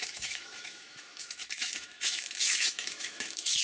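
A Panini sticker packet being torn open by hand and its wrapper crinkled, a run of rustling, tearing bursts that grows louder in the second half.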